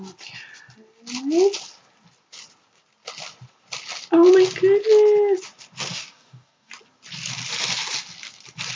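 Packaging being unwrapped, rustling and crinkling in several bursts. Between the bursts a woman hums and makes short wordless vocal sounds; the longest and loudest comes about four and a half seconds in.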